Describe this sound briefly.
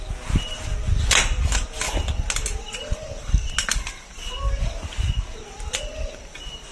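A cleaver cutting through a large tilapia on a tiled floor: a string of sharp, irregular knocks and cracks of the blade.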